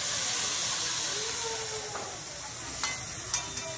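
Wagyu fillet sizzling and flaming on a hot teppanyaki steel griddle during a flambé: a steady hiss that eases slightly after the first second or two, with a few light clicks about three seconds in.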